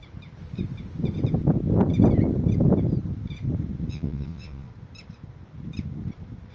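Red-wattled lapwings calling in short, sharp repeated notes, quick at first and then more spaced out. A low rumble is loudest over the first three seconds.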